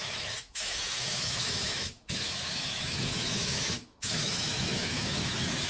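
Air-fed top-loader paint spray gun with a 1.8 mm nozzle spraying: a steady loud hiss of air and paint mist, let off for a split second three times between passes, laying a light first coat on a steel wheel rim.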